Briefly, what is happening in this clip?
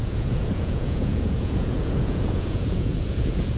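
Ocean surf washing onto a sandy beach, with wind noise on the microphone.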